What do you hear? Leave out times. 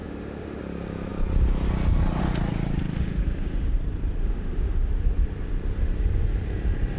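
Small motorcycles and scooters riding past on a road, engines running, over a loud, rough low rumble.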